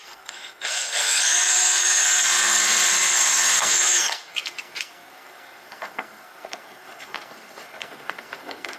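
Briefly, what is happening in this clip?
Cordless drill drilling holes through the metal back panel of a structured media enclosure.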